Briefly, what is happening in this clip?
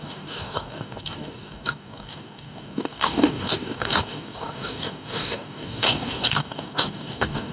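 A person eating by hand close to the microphone.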